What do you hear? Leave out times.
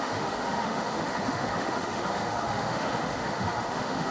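Outboard boat motors idling steadily, a continuous even engine drone.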